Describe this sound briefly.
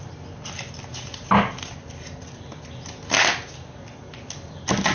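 Tarot cards being handled and shuffled by hand: short rustling shuffles and several sharp card taps.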